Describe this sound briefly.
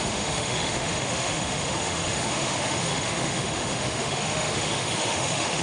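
A parked ATR 72-500 turboprop's engine running steadily at the stand: a loud, even rush with a thin, high, constant whine above it.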